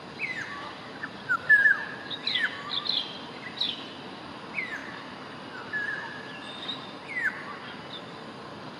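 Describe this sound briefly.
Orioles calling: many short whistled notes that slur downward, some in quick runs, over a steady hiss.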